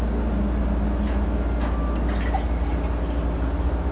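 Water poured from a plastic pitcher into a drinking glass, over a steady low hum.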